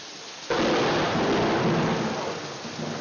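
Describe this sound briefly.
Hail pelting down steadily in a heavy hailstorm: a dense, even hiss.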